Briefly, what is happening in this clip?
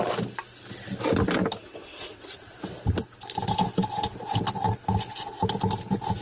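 Irregular clicks, taps and rattles of hand tools and small electrical parts being handled during wiring work.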